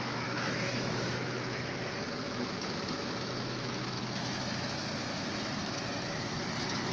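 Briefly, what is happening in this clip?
Combine harvester running steadily as it cuts standing wheat.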